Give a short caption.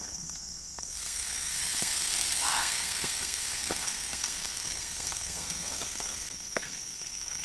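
Charcoal and wood cooking fire crackling with scattered sharp pops.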